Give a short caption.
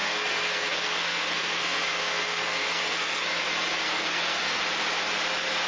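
Light aircraft's propeller engine running steadily in the climb after takeoff, a constant drone under a steady rush of air noise.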